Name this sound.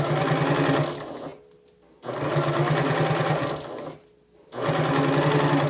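sewing machine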